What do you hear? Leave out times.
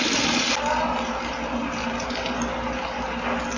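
Tambakol fish steaks sizzling in oil on an electric grill plate, with rice boiling under a glass lid beside them.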